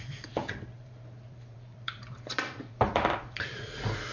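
A fork clicking and scraping against a paper plate as someone eats, with a handful of short clicks and a quick cluster about three seconds in. A heavy breath out follows near the end.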